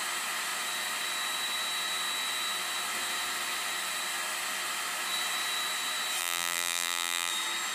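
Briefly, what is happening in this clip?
Table saw running steadily with a constant whine while thin pallet-wood strips are crosscut to length against a stop block.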